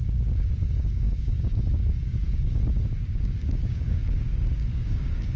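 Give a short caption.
Wind buffeting the camera microphone on a boat out on open water: a loud, unsteady low rumble.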